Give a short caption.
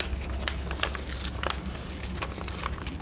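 Paper envelopes and letters rustling and crinkling as they are opened and unfolded, in short irregular crackles.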